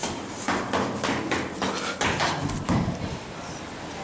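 Footsteps going down the fire stairs, about two steps a second, with a heavier thud about three seconds in.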